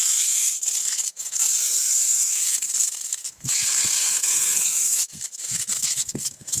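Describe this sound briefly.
Clear protective plastic film being peeled and crinkled off a new van's interior trim: long stretches of loud, crackling hiss with sharp clicks, broken by a few short pauses between pulls.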